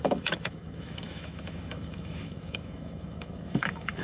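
A small boat motor running steadily with a low hum. Over it come a quick run of sharp knocks and clatter at the start and a couple more near the end, from handling the gill net and fish aboard.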